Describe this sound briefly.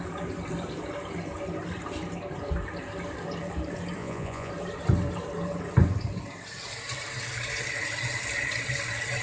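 Tap water running into a stainless-steel kitchen sink and down through the reassembled plastic drain trap, flowing away freely now that the clog is cleared.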